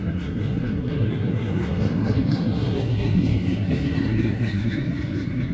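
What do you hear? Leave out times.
Double-stack intermodal freight train's loaded well cars rolling past.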